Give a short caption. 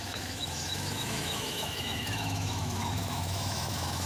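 Motorcycle engine running steadily at low revs, a low even hum. Birds chirp over it with a quick run of high notes and a couple of short gliding calls.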